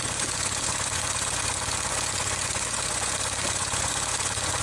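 Van's RV-8 light aircraft's piston engine and propeller running at low taxi power close by, a steady, even firing beat.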